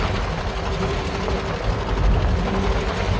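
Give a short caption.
A 1986 Subaru Brat's flat-four engine running steadily as the truck drives along a gravel road, with a low rumble and tyre and road noise. Small scattered ticks of gravel come through all the while.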